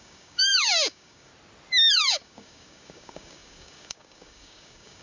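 Two cow-elk mews blown on a hand-held elk call, each about half a second long and falling steeply in pitch, a little over a second apart. A single sharp click follows about three and a half seconds in.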